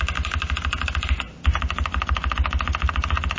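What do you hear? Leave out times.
Typing on C3 Kiwi tactile switches in a hot-swap GK68XS mechanical keyboard with OEM-profile keycaps. The switches are lubed with Krytox 205g0 on the housings, with the stems lubed on some, and fitted with Deskeys films. A few single clicks come first.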